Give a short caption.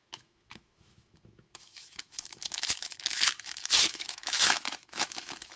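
A few light clicks from trading cards being handled.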